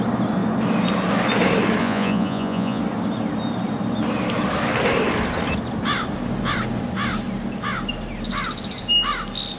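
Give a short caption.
Birds singing outdoors in repeated phrases of short sharp notes with higher chirps, in three spells.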